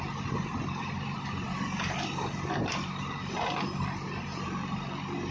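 Diesel engine of a JCB backhoe loader running steadily as it digs and swings its bucket, with a few faint knocks in the middle.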